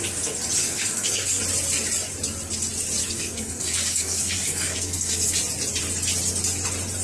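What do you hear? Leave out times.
Overhead shower running: water spraying from the shower head in a steady hiss and splashing irregularly over a person's head and onto the floor.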